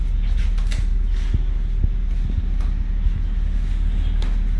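Footsteps and light creaks on old wooden floorboards, a few irregular knocks, over a steady low rumble of background noise.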